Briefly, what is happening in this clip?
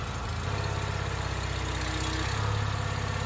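Ingersoll garden tractor's engine running steadily while its hydraulic front loader lifts a bucket loaded with about 800 pounds.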